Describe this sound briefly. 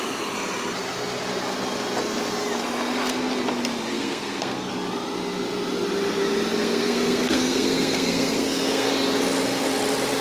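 Ecovacs Deebot N8+ robot vacuum running, with a motor whine that shifts in pitch.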